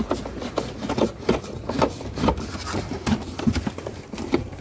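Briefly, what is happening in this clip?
Screwdriver refitting the mounting bolts of a Ford C-Max rear lamp unit.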